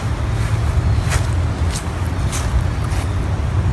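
Steady low outdoor background rumble with a few faint, light ticks.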